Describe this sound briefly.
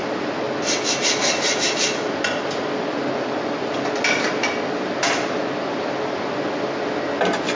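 A brush scrubbing across the wire mesh of a test sieve in rapid, scratchy strokes, in three runs, cleaning retained aggregate out into a steel bowl. A few sharp metal knocks come before and after, as the sieve and bowl are handled and set down.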